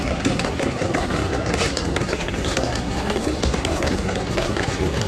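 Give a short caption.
Small wheels of a child's hard-shell rolling suitcase rumbling steadily over a tiled floor, with many small clicks.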